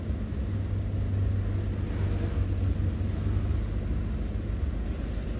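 Steady low hum with an even hiss behind it, a machine-like background noise.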